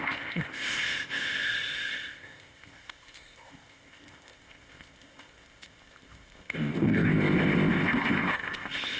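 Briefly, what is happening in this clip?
Scuba diver breathing through a regulator underwater.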